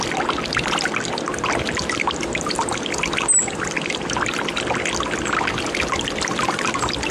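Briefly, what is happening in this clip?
Water trickling and bubbling steadily in a birdbath fountain, with a chickadee splashing as it bathes.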